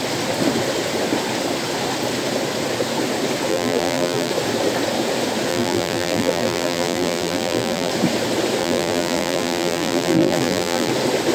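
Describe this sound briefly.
River water rushing steadily. A few short, sharp knocks cut through it.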